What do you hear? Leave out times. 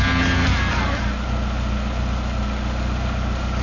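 Opel Tigra's four-cylinder petrol engine idling steadily.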